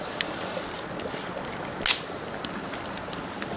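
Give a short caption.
Hands working a string-tied raw lamb roll on a wooden stump: scattered small taps and clicks over a faint steady hiss.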